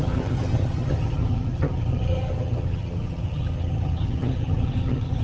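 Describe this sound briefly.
Diesel engine of a Sumitomo SH long-reach excavator running steadily under working load as the arm swings, dumps mud and reaches back into the river.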